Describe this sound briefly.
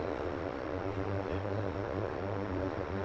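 Steady low drone of a Dassault Falcon 7X's three turbofan engines at approach power as the jet comes in on final to land.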